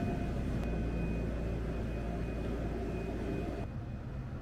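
Steady low rumble with a faint steady hum over it, changing and dropping slightly about four seconds in.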